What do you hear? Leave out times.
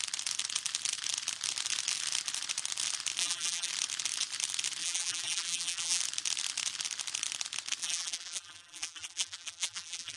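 Ground firework fountain spraying gold sparks.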